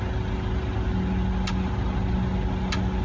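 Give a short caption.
Heavy lifting crane's diesel engine running steadily with a low rumble and a constant hum while the crane holds a load on its hook.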